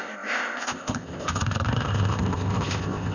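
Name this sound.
tractor engine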